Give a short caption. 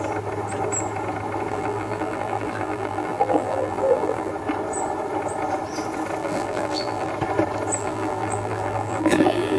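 Female great spotted woodpecker pecking and probing a rotten log.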